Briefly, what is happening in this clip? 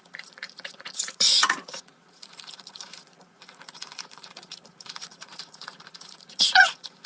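Close-miked eating sounds of spicy black-bean noodles: small wet chewing clicks and soft slurps throughout, with a few louder, noisier slurps.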